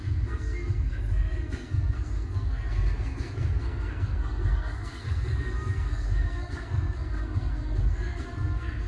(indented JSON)
{
  "title": "Zhongzheng Dist., Taipei City - Mix",
  "date": "2013-10-10 11:57:00",
  "description": "The sound of the nearby protest gatherings, Cries of protest, Birdsong, Binaural recordings, Sony PCM D50 + Soundman OKM II",
  "latitude": "25.04",
  "longitude": "121.52",
  "altitude": "17",
  "timezone": "Asia/Taipei"
}